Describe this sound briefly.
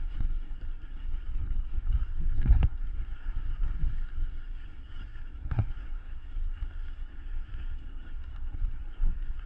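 Wind buffeting the microphone over the rumble of a mountain bike rolling down a rough dirt singletrack trail, with several sharp knocks as the bike jolts over rocks.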